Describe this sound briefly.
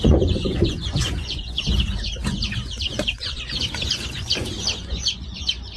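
A brood of young chicks peeping in a brooder, a dense stream of short high chirps.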